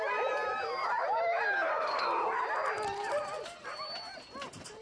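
A yard full of chained sled dogs (huskies) howling and yelping together in an overlapping chorus, excited to be picked for a sled run; the din thins out after about three and a half seconds.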